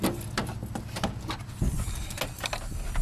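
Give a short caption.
Footsteps of a person and a leashed dog crossing asphalt.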